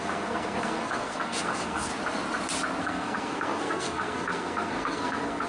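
A steady, even ticking at about four ticks a second, with a few sharper clicks about one and a half and two and a half seconds in.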